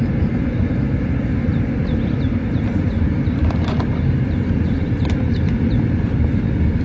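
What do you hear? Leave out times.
Steady low rumble with a few faint ticks.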